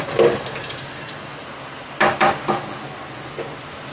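A spoon knocking lightly against the cooking pot while stirring a curry: a few faint clicks, two near the start and three more about two seconds in.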